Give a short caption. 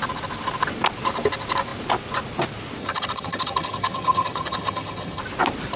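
Irregular light metallic clicks, taps and scrapes as nuts are unscrewed from the manifold studs on an engine's cylinder head.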